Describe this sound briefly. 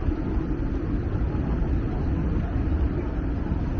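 Steady low rumble of city street traffic, with no single sound standing out.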